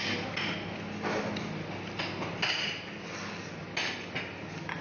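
Chopsticks knocking and clinking against a small porcelain bowl during eating, with several sharp clicks and short scraping bursts, over a steady low hum.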